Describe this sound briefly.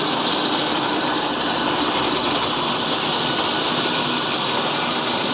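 Large long-bed lathe running, its big chuck spinning.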